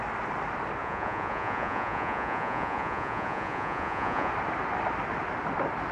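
Steady traffic noise from cars driving across a bridge: an even hiss of tyres and engines with no single vehicle standing out.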